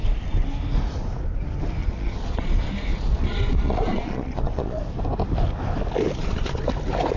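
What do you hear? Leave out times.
Wind rumbling on the microphone and water sloshing against a kayak while a hooked bass is fought on rod and reel.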